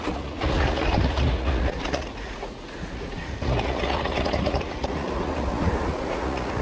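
Mountain bike rolling fast over a rough dirt and gravel road, heard from a handlebar-mounted camera: a steady clattering rattle of the bike and the camera mount shaking, with tyre and road noise.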